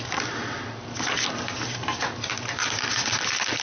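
Crinkling and crackling of a metallic anti-static bag and a paper leaflet being handled, a rapid patter of small clicks that grows busier after about a second.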